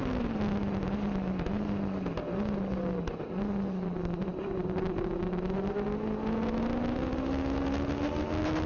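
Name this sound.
race car engine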